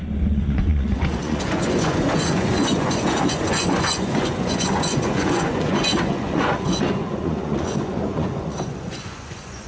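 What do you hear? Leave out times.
Railroad car wheels rolling over the rails close overhead: a heavy low rumble with sharp clicks as the wheels cross the rail joints.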